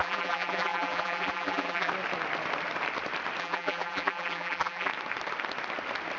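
A large audience applauding, many hands clapping at once in a steady, loud stream that eases off a little near the end.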